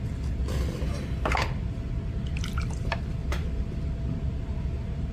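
Electric potter's wheel spinning with a steady low hum, under the wet squishing and dripping of slip-covered hands and a sponge working a wet clay cylinder. A short wet squelch about one and a half seconds in is the loudest sound, followed by a few faint clicks.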